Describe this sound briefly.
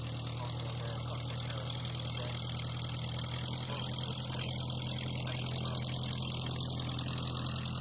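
Desoutter I monoplane's 115 hp engine, a Cirrus Hermes four-cylinder inline, running steadily as the aircraft taxis on grass.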